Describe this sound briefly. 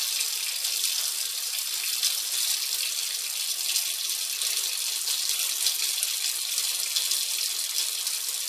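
Kitchen tap running in a thin, steady stream into a stainless steel sink.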